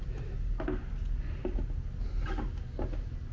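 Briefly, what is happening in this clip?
Footsteps on a wooden boat deck: soft, irregular knocks over the steady low hum of a large hall.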